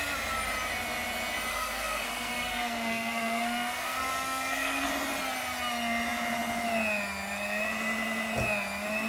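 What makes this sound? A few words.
hand mixer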